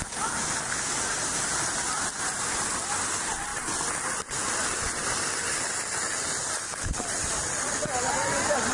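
Water from play jets spraying and raining down in a steady, loud hiss, with drops splashing close to the microphone. Voices come through faintly near the end.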